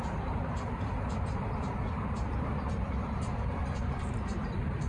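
Steady low rumble of city road traffic in open air, with faint light ticks about twice a second.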